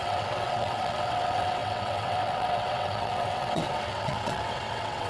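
Steady hiss from the gas burner and simmering saucepan, with a faint steady hum. About three and a half seconds in, a glass pot lid clinks sharply against the saucepan's rim, followed by a lighter knock half a second later.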